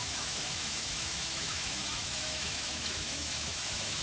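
A steady, even hiss, with faint voices underneath.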